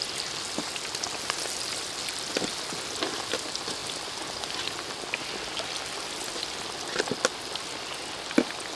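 Battered chicken wings deep-frying in hot oil in a large wok: a steady sizzle with scattered pops and crackles.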